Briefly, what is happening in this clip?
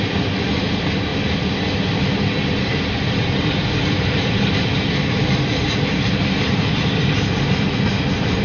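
Freight train's cars rolling past over the rails in a steady, continuous low rumble.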